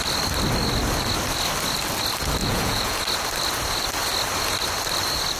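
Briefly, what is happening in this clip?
Insects chirping in a steady, evenly pulsing high trill.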